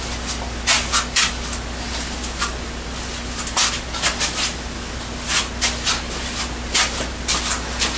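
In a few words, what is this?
clicks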